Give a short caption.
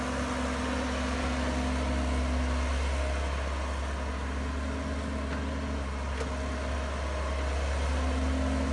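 Caterpillar hydraulic crawler excavator's diesel engine running steadily while it digs and loads soil.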